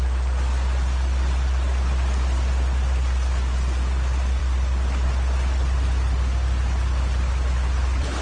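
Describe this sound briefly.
Snowmelt-swollen creek running high and fast, a steady rushing and churning of water over a low rumble.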